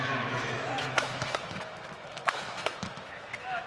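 Badminton rackets striking the shuttlecock during a doubles rally: a sharp hit about a second in, then two more in quick succession near the three-second mark, over steady arena background noise.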